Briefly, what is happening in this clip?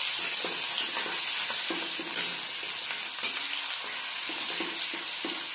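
Garlic paste sizzling as it fries in hot oil in a steel kadai, with a spatula stirring and scraping across the pan.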